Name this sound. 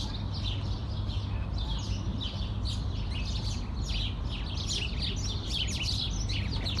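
songbird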